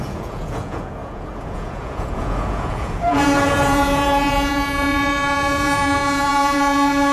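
Narrow-gauge Darjeeling Himalayan Railway train running over a steel truss bridge, with a steady rumble and wind. About three and a half seconds in, the train's horn sounds one long, steady blast.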